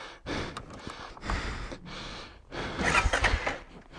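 Electric starter cranking a Honda ATV's engine in several short tries, the engine failing to catch.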